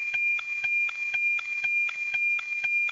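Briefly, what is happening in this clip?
NOAA-19 weather satellite APT signal, FM-demodulated to audio by an RTL-SDR receiver: a steady high 2.4 kHz tone with a fast, even ticking of line-sync pulses.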